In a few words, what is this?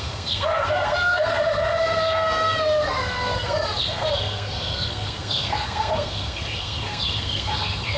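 rooster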